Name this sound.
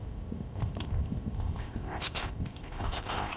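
book page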